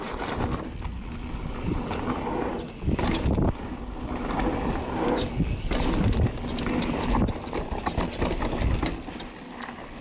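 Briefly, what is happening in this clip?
Mountain bike riding fast down a rough, rocky dirt trail: tyres crunching over dirt and stones, and the bike rattling and clattering. It gives heavy knocks over bumps.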